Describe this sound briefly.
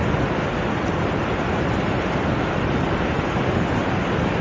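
Ocean surf breaking offshore and washing up a flat sandy beach: a steady, even rush with no single wave standing out.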